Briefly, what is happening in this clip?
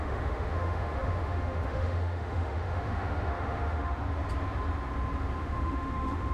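Class 189 electric locomotive running, heard from inside its cab: a steady low rumble of wheels on track under the whine of the traction drive.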